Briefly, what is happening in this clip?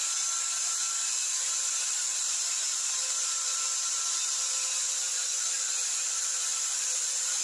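Electric bench grinder running at steady speed while a steel drill bit is ground against its sanding disc. There is a hum with a few steady tones under a strong high-pitched abrasive hiss.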